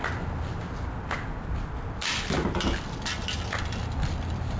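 BB gun shots and pellet strikes: a string of sharp cracks and clicks, the loudest a little past two seconds in, with several lighter ones after, over a steady low rumble.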